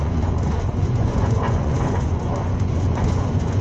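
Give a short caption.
Passenger train running at speed, heard from inside a carriage: a steady low rumble of wheels on the rails with faint clicks over it.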